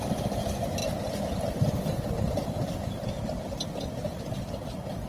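Small 15-inch-gauge steam locomotive and its coaches running along the line, a steady low rumble that slowly fades as the train draws away.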